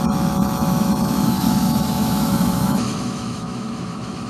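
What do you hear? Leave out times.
Diesel-fired micro steam boiler running on low: the steady noise of its burner together with the hiss of a steam jet blowing from a brass nozzle.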